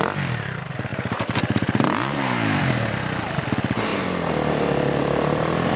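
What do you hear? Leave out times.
Dirt bike engines revving repeatedly, the pitch rising and falling with each blip of the throttle.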